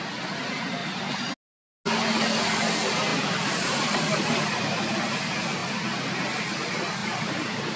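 Steady outdoor background noise: an even rushing hiss with no distinct events, broken by a brief dropout to silence about one and a half seconds in.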